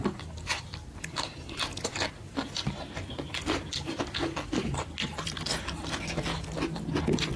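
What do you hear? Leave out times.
Close-up eating sounds of two people eating rice and chicken liver curry by hand: wet chewing and lip-smacking with an irregular run of short clicks and smacks.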